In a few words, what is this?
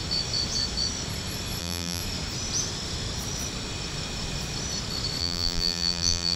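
insects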